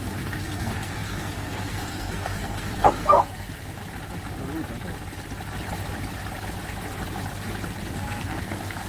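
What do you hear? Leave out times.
Steady trickle of water running into a koi pond.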